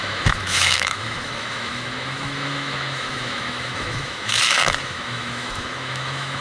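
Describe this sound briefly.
Personal watercraft (jet ski) engine running at speed over choppy sea, with the hiss of rushing water and spray.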